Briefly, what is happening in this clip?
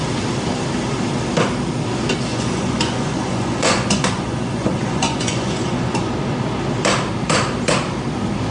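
A metal spoon and tongs knock and clink against stainless steel cooking pots as ground beef is stirred: a dozen or more sharp, irregular knocks.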